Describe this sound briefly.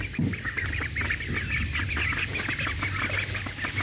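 Young Cayuga ducklings peeping and chattering over and over, with the clicks and splashes of bills dabbling in a shallow tub of water.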